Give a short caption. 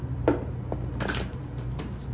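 Deck of tarot cards being shuffled by hand, the cards clicking and rustling.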